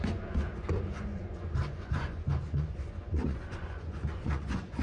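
Hands patting and pressing wet baguette dough flat on a wooden cutting board to punch out the big bubbles: an irregular run of soft pats and thumps, about three a second.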